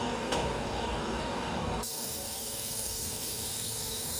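A workshop machine's rumble, with one sharp click, cuts off abruptly about one and a half seconds in. It gives way to a steady hiss of compressed air being fed into a motorcycle tyre through an airline, with air escaping at the side where the tyre bead has not yet sealed on the rim.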